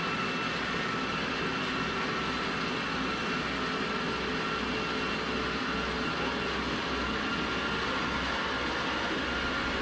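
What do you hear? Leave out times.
Motor-driven belt running steadily under a LEGO plane, a mechanical rumble with a thin whine.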